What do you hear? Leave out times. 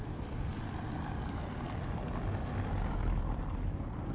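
A small van driving past close by on a cobblestone square, its tyres rumbling over the stones.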